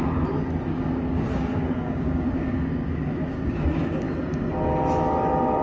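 Siemens S70 light rail car running on the track, a steady rumble heard from inside the car. About four and a half seconds in, a cluster of steady high tones joins in.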